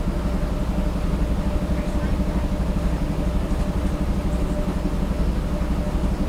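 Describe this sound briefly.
A steady low mechanical hum runs throughout, with a few faint light clicks.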